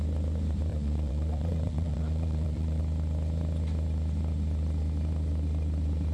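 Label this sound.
car engine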